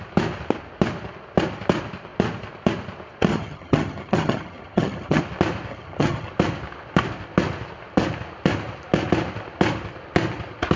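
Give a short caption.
Daytime aerial fireworks shells bursting.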